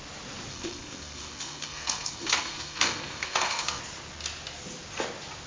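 Classroom during quiet written work: scattered light clicks and short rustles from pens, paper and footsteps on a hard floor, most of them in the middle of the stretch, over a steady low room hum.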